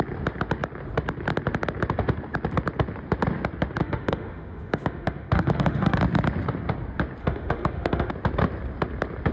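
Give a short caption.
Aerial fireworks display: a dense, continuous barrage of shell bursts and crackling.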